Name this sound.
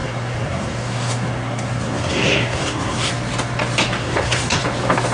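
paper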